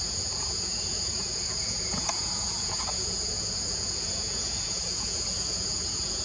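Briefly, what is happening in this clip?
Steady, high-pitched chorus of insects in the forest, with four sharp clicks or snaps spread through it.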